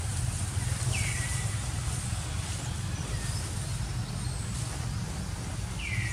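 Outdoor ambience: a steady low rumble and hiss. Over it, a short high whistled call that falls in pitch is heard twice, about half a second in and near the end.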